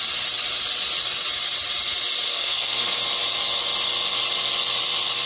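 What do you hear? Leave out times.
Power drill spinning a paddle mixer in a pail of paint, running steadily while a touch of grey is blended into white paint.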